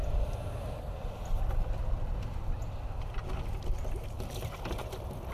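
A fishing net being hauled up over the side of a boat, water splashing and dripping off the mesh, with scattered light clicks and knocks, over a steady low rumble.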